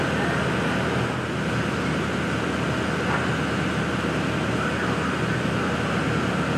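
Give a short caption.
Steady engine noise: a constant drone that does not change.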